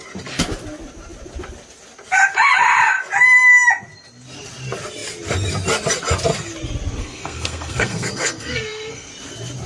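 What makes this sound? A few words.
rooster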